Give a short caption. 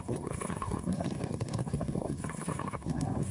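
Chromag Rootdown hardtail mountain bike riding over dirt singletrack: tyres rolling on dirt and the bike rattling, with wind rushing over the microphone.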